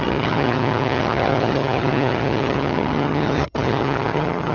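A large engine running steadily: a constant low hum under a dense wash of noise, cutting out completely for an instant about three-quarters of the way through.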